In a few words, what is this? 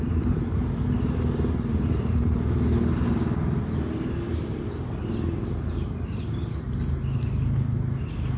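ambient rumble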